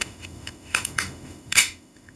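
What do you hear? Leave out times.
Small plastic light case being fitted back together by hand.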